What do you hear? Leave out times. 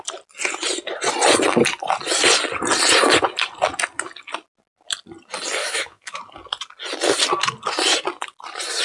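A person chewing a mouthful of buffalo innards curry with rice, crunching in repeated bursts with short pauses between them.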